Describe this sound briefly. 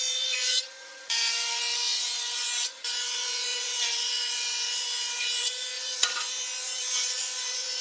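Thickness planer running and shaving wooden boards as they feed through: a steady high motor whine over the rasp of the cutterhead. The sound drops out abruptly several times.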